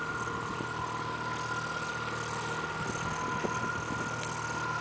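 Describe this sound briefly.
Motorboat engine running steadily, a constant hum with a high whine.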